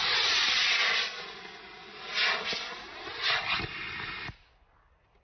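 Model rocket motor firing: a rushing hiss of exhaust, loudest at ignition and fading over a couple of seconds, with two brief louder swells later. It cuts off abruptly about four and a half seconds in.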